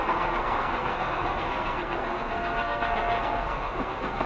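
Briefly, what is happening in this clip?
Steady rumble and road noise of a car driving at speed, heard from inside the cabin, alongside a steam-hauled passenger train running on the adjacent track.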